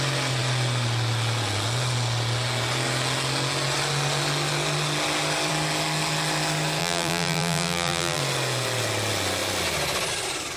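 John Deere 4255 pulling tractor's six-cylinder turbocharged diesel engine running hard at steady high revs under load while it drags a weight-transfer sled. About eight and a half seconds in, the revs fall away as the pull ends.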